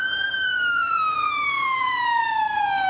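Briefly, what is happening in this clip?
Sirens of a passing convoy of police cars and fire engines, several wailing at once and overlapping, each wail climbing quickly and sliding slowly back down.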